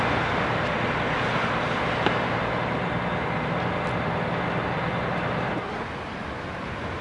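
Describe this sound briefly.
Siemens-Duewag U2 light rail train running along its track, mixed with passing road traffic.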